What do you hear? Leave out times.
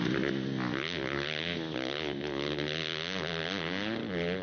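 Suzuki RM-Z four-stroke motocross bike being ridden hard.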